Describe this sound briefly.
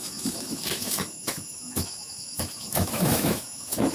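Cardboard boxes being handled and opened: irregular rustling, scraping and sharp knocks throughout, with a faint steady high-pitched whine underneath.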